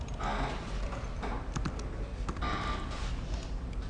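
Computer keyboard keys clicking as a search term is typed: a few scattered sharp clicks, with two brief soft rustles between them.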